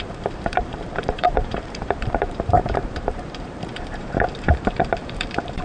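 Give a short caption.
Underwater sound picked up by a camera in its waterproof housing: scattered sharp clicks and crackles over a steady faint hum.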